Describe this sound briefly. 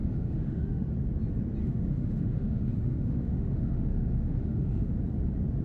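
Airbus A330's Rolls-Royce Trent 700 turbofans at takeoff thrust, heard from inside the cabin: a steady, low rumble as the aircraft lifts off and climbs.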